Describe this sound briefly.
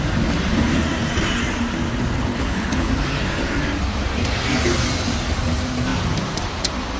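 Street traffic: a steady rumble of motor vehicle engines running and passing, with a few faint clicks.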